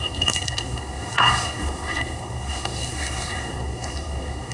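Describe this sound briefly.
Water poured from a glass measuring cup into dry masa harina in a glass mixing bowl.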